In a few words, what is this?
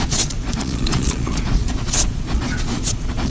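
string handling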